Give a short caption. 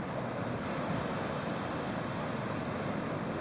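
Rough storm surf breaking over a reef and washing up a beach, with strong wind: a loud, steady rush of noise.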